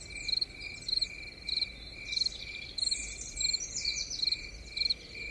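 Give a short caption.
An insect, cricket-like, chirping in a steady, evenly repeating rhythm, with birds calling now and then over it.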